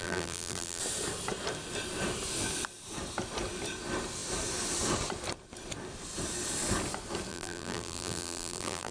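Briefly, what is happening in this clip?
Live-steam 2-6-0 locomotive under steam.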